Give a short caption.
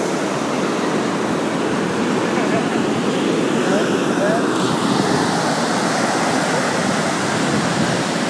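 Ocean surf breaking and washing up the sand shore, a steady rush of water, with wind on the microphone.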